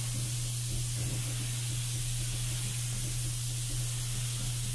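Neiko 31207A HVLP mini gravity-feed spray gun hissing steadily as it sprays clear coat, over a steady low hum.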